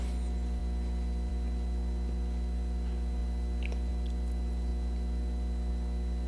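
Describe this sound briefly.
Steady electrical mains hum with a stack of evenly spaced overtones.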